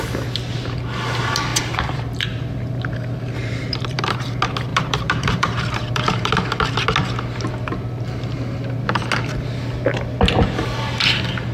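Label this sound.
straw stirring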